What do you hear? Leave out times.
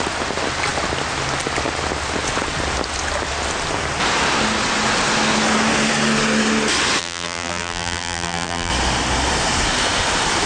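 Heavy rain pouring onto wet roads and pavement, with storm water running, across several clips one after another. In the later part a vehicle engine hums low beneath the rain.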